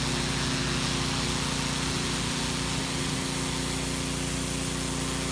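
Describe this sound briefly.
Pressure washer running steadily, its engine humming under the hiss of the high-pressure turbo-nozzle jet spraying against a brick wall.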